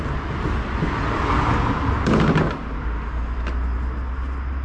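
Plastic heater-housing parts being handled and fitted: a scraping rustle that grows for about two seconds, then a short burst of rattling clicks.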